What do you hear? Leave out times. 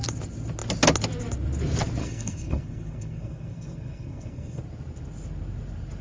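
Keys jangling and clicking against the ignition of a Toyota Tundra.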